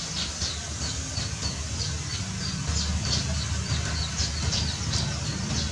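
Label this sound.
bird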